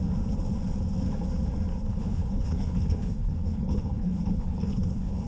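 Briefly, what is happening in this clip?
Steady rumble of wind buffeting the microphone of a camera riding on a cyclocross bike, mixed with the tyres rolling over a bumpy dirt and grass course.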